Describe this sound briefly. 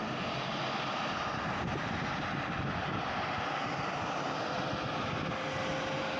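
Bombardier CRJ900 regional jet's two rear-mounted General Electric CF34 turbofans running at taxi power as it rolls past.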